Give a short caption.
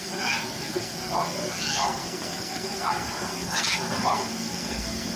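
Toucans giving short, separate calls, about a dozen of them at irregular intervals.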